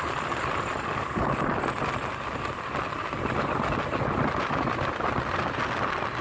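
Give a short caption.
Rushing noise from riding a motorbike: air buffeting the microphone with frequent irregular thumps and gusts.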